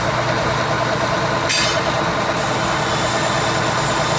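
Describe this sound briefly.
Band sawmill running with a steady mechanical hum while its blade cuts a mahogany log, with a high hiss over the hum.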